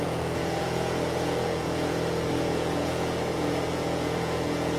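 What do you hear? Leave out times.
Motorboat engine running steadily while the boat is under way, an even drone with no change in pitch, heard from on board.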